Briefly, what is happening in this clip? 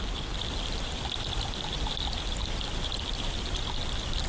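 Shallow rocky creek trickling over stones.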